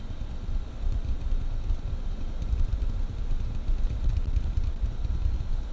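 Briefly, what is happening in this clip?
Low, steady rumble of a car driving slowly in city traffic, heard from inside the cabin.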